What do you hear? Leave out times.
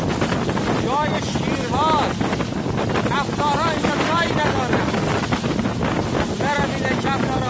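Speedboat running at speed through choppy water, its engine and the hull's rush of spray mixed with heavy wind buffeting on the microphone.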